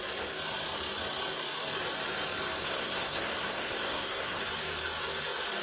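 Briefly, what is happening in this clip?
Milling machine cutting a metal plate with an end mill: a steady run of spindle and cutting noise with a high whine that doesn't change.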